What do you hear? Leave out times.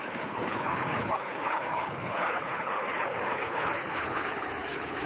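Jet engines of Blue Angels F/A-18 Super Hornets running loud and steady as the fighters fly overhead, with a faint whine that slowly drops in pitch in the later part.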